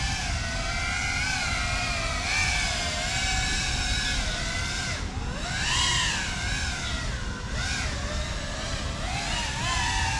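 FPV quadcopter's motors and propellers whining, the pitch wavering up and down with the throttle, with a sharp climb and drop about five and a half seconds in.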